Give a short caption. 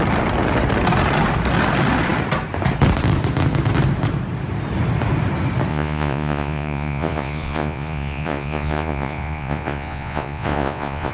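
Finale of a large fireworks display: a dense, continuous barrage of booming shell bursts and crackling over a deep rumble.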